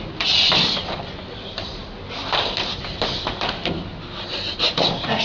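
Two Muay Thai fighters sparring in the clinch: several sharp smacks of strikes landing, with scuffling and short hissing bursts between them.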